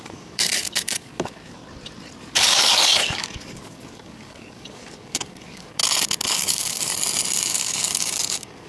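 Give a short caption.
Stick welding with a 5/32-inch rod.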